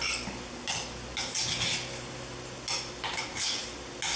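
Metal spoon scraping and clinking against the inside of a stone mortar as it turns over pounded chilli-coconut sambol, in about nine short uneven scrapes.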